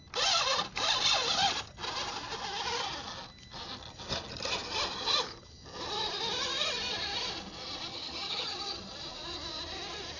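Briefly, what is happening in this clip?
Electric motor and gears of a scale RC crawler whining as it crawls over rock, the pitch rising and falling with the throttle and cutting out briefly several times when it stops.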